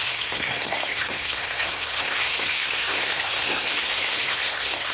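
Pieces of snake deep-frying in hot oil: a steady sizzle with scattered pops.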